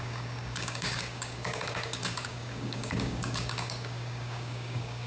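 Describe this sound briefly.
Typing on a computer keyboard: several short runs of keystrokes, with a steady low hum underneath.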